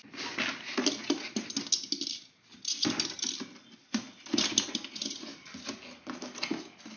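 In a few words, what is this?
plastic boxes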